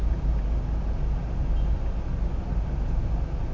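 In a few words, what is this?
traffic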